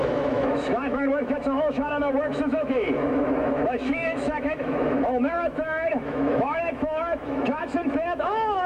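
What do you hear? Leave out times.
A field of motocross bikes racing together, many engines overlapping.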